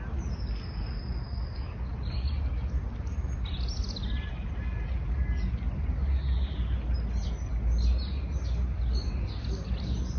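Songbirds chirping and whistling in the trees, short calls scattered throughout, over a steady low rumble. A single sharp click comes near the end.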